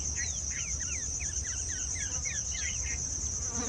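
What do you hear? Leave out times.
A steady, high-pitched insect drone, with bird calls over it: many short falling notes in quick runs, coming and going. A low hum lies underneath.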